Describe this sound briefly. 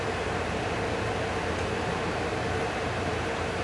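Room air conditioner running steadily: an even hiss over a low hum.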